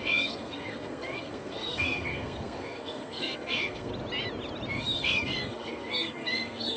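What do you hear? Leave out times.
A large flock of water birds calling constantly.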